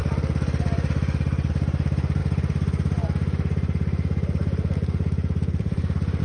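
Cub Cadet riding lawn tractor's small petrol engine running steadily close by, with an even, rapid pulse.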